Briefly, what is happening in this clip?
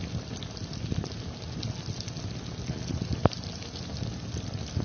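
Cream dory fish fillets shallow-frying in bubbling oil in a pan.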